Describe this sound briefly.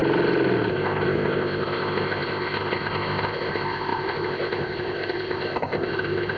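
Motorcycle engine running at low speed in slow traffic.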